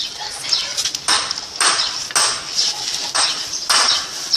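Metal spoon clinking against the side of a metal cooking pot as thick boli (cow colostrum pudding) is stirred: sharp metallic clinks about twice a second, starting about a second in.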